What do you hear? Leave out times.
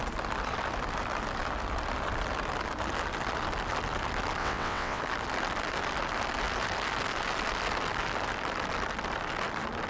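Steady hiss of rain falling on a wet stone bridge and river.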